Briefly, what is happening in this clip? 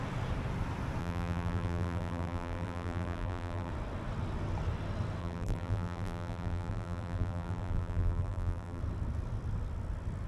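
Road traffic noise.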